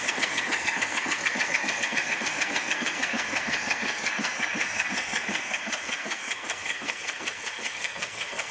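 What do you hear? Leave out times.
Live-steam donkey hoist engine running: its exhaust beats in a quick, even rhythm over a steady hiss of venting steam.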